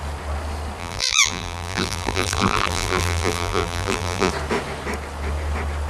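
Dog giving two sharp, high-pitched squeals in quick succession about one and a half seconds in, followed by a few soft clicks and snuffles.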